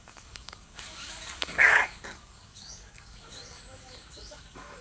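A puppy gives one short bark about two seconds in, over faint bird calls.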